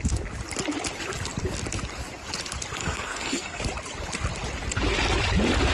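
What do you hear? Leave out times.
Outdoor rustling and scattered small clicks, like handling and scrambling over rock and bark.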